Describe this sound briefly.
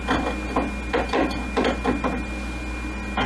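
Test tubes knocking and clinking in a rack as the rack is set down on a table and the tubes are moved about.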